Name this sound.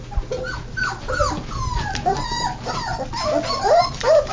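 puppy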